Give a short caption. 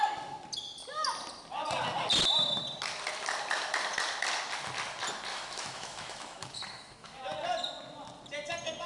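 Basketball dribbled on a hardwood gym floor in play, with repeated sharp bounces echoing in a large hall under players' shouting voices.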